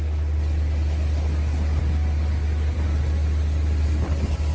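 Strong wind buffeting the microphone in a steady, loud low rumble, with waves splashing against the rocks of the dike faintly underneath.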